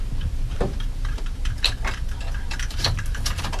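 Light, irregular clicks and ticks in a motorhome's cab as the driver handles the ignition key, over a faint low hum, with the engine not yet running.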